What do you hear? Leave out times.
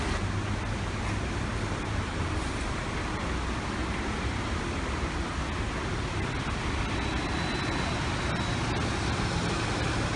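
Diesel engines of city buses running as they pull around a station bus terminal: a steady low rumble.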